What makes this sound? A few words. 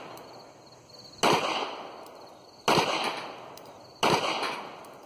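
pistol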